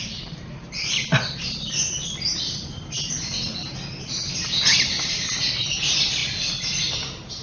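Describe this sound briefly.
Month-old lovebird chicks giving high, scratchy calls in quick repeated bursts, the hungry begging calls of chicks waiting to be hand-fed.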